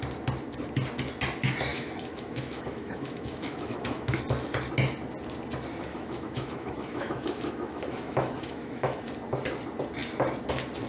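A fork mashing ripe banana on a ceramic plate: irregular wet mashing with many light clicks and taps of the tines against the plate, a few of them sharper.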